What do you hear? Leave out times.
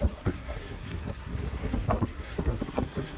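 Vehicle driving through heavy rain, a low steady rumble.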